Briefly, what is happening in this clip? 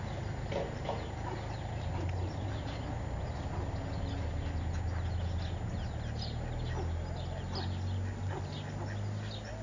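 Birds calling in many short, high chirps over a steady low rumble.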